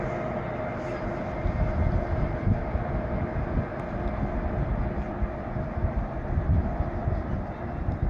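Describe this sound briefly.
ICE high-speed train running slowly past close by.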